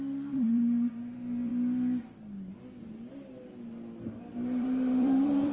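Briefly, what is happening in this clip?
Rally car engine coming up at full throttle.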